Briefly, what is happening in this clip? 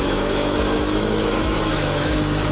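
Honda Dream 100's small single-cylinder four-stroke engine running as the motorcycle is ridden.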